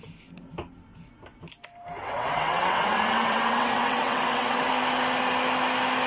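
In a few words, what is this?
heat gun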